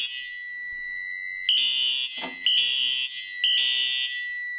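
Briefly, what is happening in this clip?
Fire alarm horns sounding in the temporal-three evacuation pattern.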